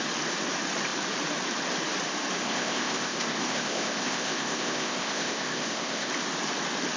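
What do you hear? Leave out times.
Fast mountain creek rushing over rocks: a steady, even rush of whitewater.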